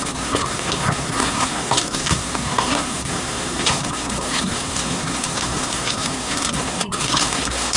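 Foil wrapper of a Topps Strata football card pack crinkling and tearing as it is handled and opened by hand: faint, scattered crackles and clicks that come more often near the end.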